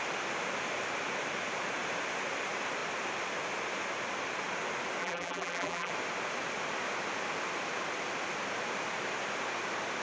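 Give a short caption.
Steady, loud rushing noise.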